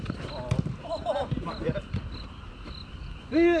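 A football kicked twice on an artificial-turf pitch: two sharp thuds about half a second apart, followed by players shouting.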